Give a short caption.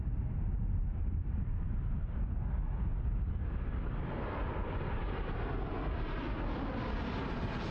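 Southwest Boeing 737 jet engines as the airliner passes low overhead on short final.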